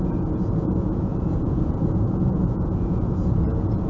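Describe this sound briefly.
Steady road and engine noise inside a moving car's cabin, an even low rumble that holds level throughout.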